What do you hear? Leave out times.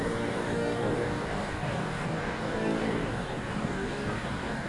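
Motorcycle engine running while riding, its pitch rising and falling gently, over steady wind rumble on the microphone.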